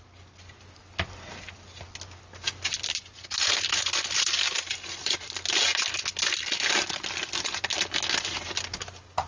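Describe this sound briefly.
A few light clicks.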